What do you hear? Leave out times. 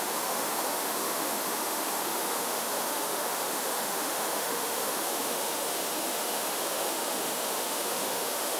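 Tall waterfall pouring down a rock face into a pool: a steady, even rush of water that does not change.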